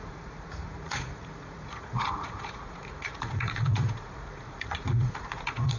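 Typing on a computer keyboard: a single sharp click nearly a second in, then an irregular run of keystrokes with a few heavier thuds.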